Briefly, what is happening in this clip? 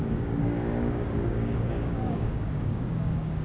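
Busy road traffic, with a vehicle engine running close by as a loud, steady hum that drifts slightly in pitch.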